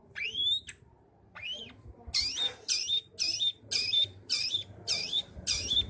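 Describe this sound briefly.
Caged long-tailed shrike (cendet) calling busily in full voice.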